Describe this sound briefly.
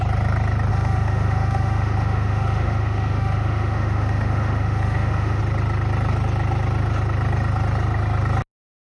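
Tractor diesel engine running at a steady speed, heard from the driver's seat.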